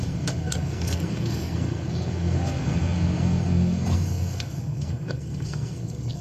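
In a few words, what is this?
vehicle engine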